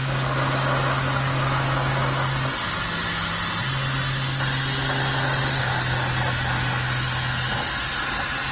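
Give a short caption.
CNC plasma torch cutting steel plate.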